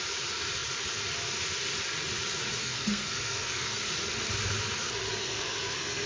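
Chicken with onion, tomato and spices sizzling steadily in hot oil in an aluminium pressure cooker pot as it is browned (bhuna stage of a curry).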